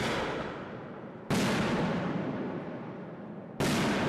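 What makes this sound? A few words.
fireworks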